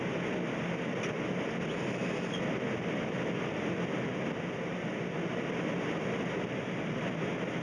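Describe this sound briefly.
Steady rushing and rumbling of a Boeing 767 on final approach with gear down and flaps 30, heard inside the cockpit: airflow over the airframe mixed with engine noise.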